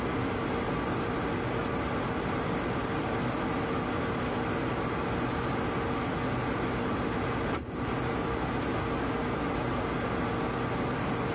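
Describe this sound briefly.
Steady in-flight drone heard from a refuelling tanker aircraft during aerial refuelling: engine and airflow noise with a few steady tones.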